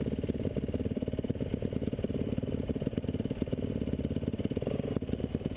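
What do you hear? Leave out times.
Dirt bike engines idling with quick, even firing pulses.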